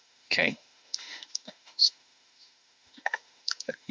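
Scattered short computer clicks from a mouse and keyboard being worked, with one louder brief burst of voice or breath about half a second in.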